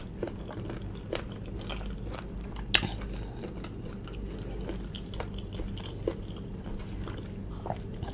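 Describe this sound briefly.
A person chewing a mouthful of shredded green papaya salad (som tam) up close, with many crisp crunches and wet mouth clicks.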